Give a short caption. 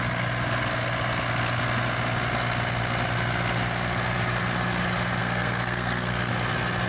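Old tractor engines running.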